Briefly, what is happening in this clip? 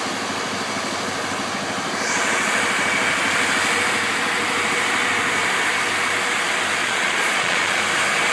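Several seismic vibrator (vibroseis) trucks with their diesel engines running steadily.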